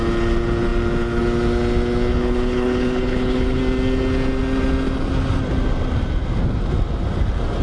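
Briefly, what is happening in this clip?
Rieju MRT 50's two-stroke 50cc single-cylinder engine (Minarelli AM6), derestricted with its stock exhaust, running under steady cruise while riding.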